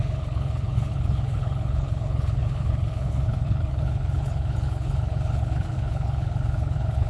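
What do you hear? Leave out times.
John Deere tractor's diesel engine running steadily as it pulls a tined seed drill through tilled soil.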